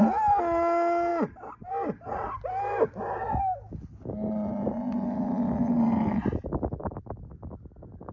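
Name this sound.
bull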